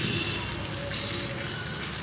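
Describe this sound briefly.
Thick jackfruit halwa sizzling in ghee as it is stirred and scraped with a wooden spatula in a pan, a steady sizzle over a low rumble with a few scraping strokes. The paste is thickening to its halwa consistency.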